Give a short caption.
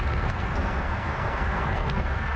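Steady wind rumble over a bike-mounted camera's microphone while riding in a road-race pack at about 20–26 mph, with road and tyre noise under it.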